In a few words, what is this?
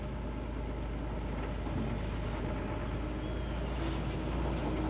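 truck engine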